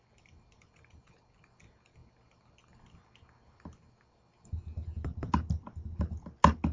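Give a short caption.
A cat chewing on the arm of a pair of eyeglasses: faint, irregular clicks of teeth on the frame.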